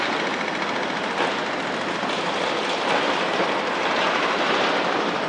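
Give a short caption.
Rubble dumped from a Volvo excavator's bucket into a steel dump-truck body.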